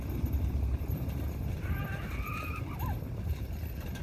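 Steady low rumble of a vehicle and wind following a racing two-bull cart on a dirt track, with a few brief high calls that bend in pitch about two and three seconds in.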